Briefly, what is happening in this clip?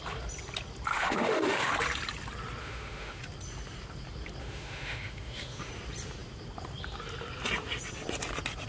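River water splashing and trickling around the carcass.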